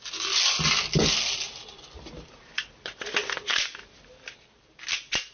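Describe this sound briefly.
Handling noise of a gas-blowback airsoft pistol and its magazine: three stretches of rustling, hissing noise.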